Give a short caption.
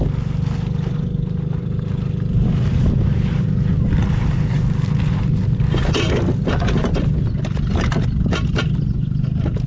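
A steady low motor drone.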